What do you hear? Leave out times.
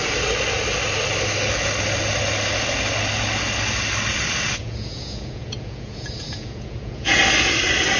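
Water from a garden hose spraying into empty aluminium soda cans to fill them.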